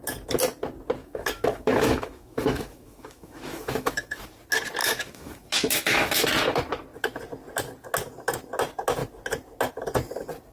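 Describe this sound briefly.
Hands and a screwdriver working on a computer monitor's mounting screws and plastic casing, with many scattered clicks and knocks.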